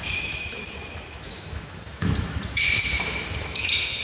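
Basketball shoes squeaking on a hardwood gym floor as players cut and run, with several short high squeaks and a few ball bounces and knocks.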